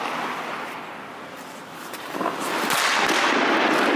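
Ice hockey shot: a sharp crack of a stick striking the puck on the ice about two and a half seconds in, followed by noise that echoes and fades in the rink.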